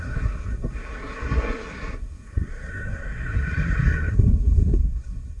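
Cattle mooing: three long calls in a row, the first ending about half a second in and the last dying away about four seconds in.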